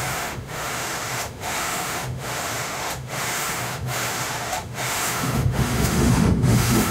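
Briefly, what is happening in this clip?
Cricut EasyPress heat press sliding back and forth over parchment paper while heat-setting ink on a fabric banner.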